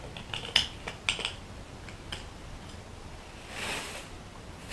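Capping scratcher working across a shallow frame of capped honeycomb, opening the wax cappings: a quick run of sharp clicks about half a second in, a few fainter ticks, then two soft scraping swishes near the end.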